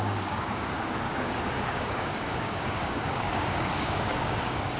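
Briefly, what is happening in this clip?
Fire engine working through heavy city traffic, its engine running under steady road noise.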